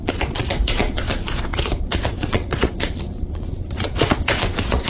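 A deck of tarot cards being shuffled by hand: a quick, irregular run of soft card clicks and slaps, thinning out briefly a little past the middle.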